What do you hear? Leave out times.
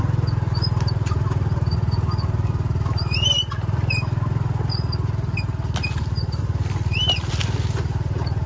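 A vehicle's engine running steadily on the move.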